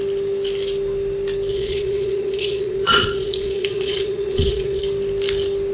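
Metal potato masher mashing boiled egg and mayonnaise in a glass bowl: faint scraping strokes under a second apart, and one sharp clink of the masher against the glass about two and a half seconds in that rings briefly. A steady faint hum runs underneath.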